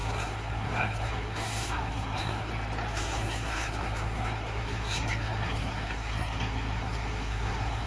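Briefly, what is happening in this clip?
JCB JS81 tracked excavator's diesel engine idling steadily, a constant low drone with no change in speed.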